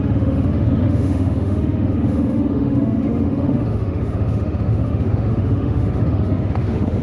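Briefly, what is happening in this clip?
Engine and road noise heard from inside a moving vehicle, running steadily with a constant low hum.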